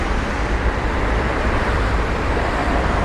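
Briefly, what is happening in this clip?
Steady city street noise: a continuous rumble of road traffic, with no single event standing out.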